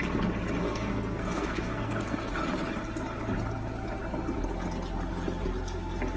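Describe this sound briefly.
Milk pouring in a steady stream from a stainless steel pot through a mesh strainer into a container, a continuous splashing run of liquid.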